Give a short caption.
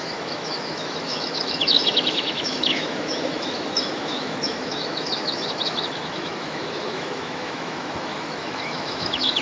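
Songbirds singing outdoors, with short high phrases throughout over a steady background hiss.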